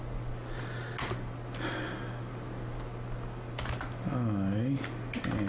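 Computer keyboard keystrokes and clicks, with one sharp key press about a second in, over a steady low hum.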